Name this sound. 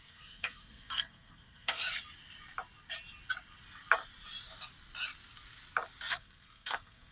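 spatula stirring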